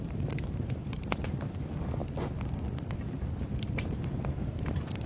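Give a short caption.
Wood campfire crackling: sharp, irregular pops and snaps over a low steady rumble.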